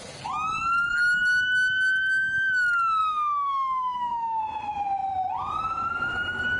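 Fire engine siren wailing: about half a second in it rises quickly to a high note and holds, then slides slowly down for about three seconds and sweeps back up to hold high again.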